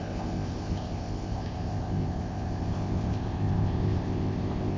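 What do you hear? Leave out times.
Farmpower Balkar B-546 combine harvester running steadily under load, its engine and threshing machinery making a loud, even machine noise as it cuts and threshes a standing grain crop.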